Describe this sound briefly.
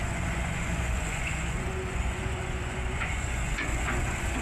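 Caterpillar hydraulic excavator working a pile of sand and gravel: its diesel engine runs steadily, with irregular clanks and knocks from the bucket scraping into the pile.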